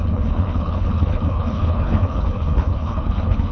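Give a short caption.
Wind rushing over the microphone and tyre noise from a racing bicycle ridden at speed in a criterium. A few sharp clicks come through the steady rush.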